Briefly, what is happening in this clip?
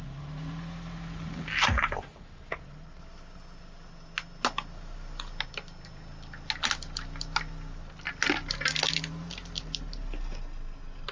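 A car's engine running at low speed, its pitch rising and falling as the car creeps forward, while the tyre crushes objects with crunching, cracking and squelching sounds.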